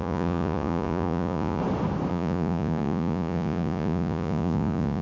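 Steady road noise inside a car driving at highway speed: tyre and engine drone with a constant low hum.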